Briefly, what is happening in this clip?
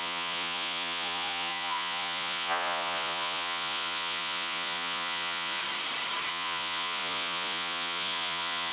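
Fimaksan multi-blade circular log saw running and ripping a log into boards: a steady, loud sawing noise, with a few sharp knocks of wood on the machine.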